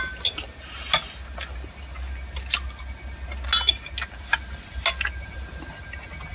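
Cutlery clinking and tapping against a plate during eating: irregular sharp clicks, about a dozen over several seconds, over a low steady hum.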